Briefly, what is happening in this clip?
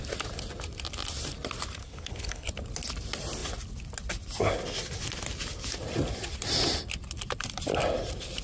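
Crinkling, rustling and tearing of pipe lagging being handled and fitted, made up of scattered short crackles and clicks.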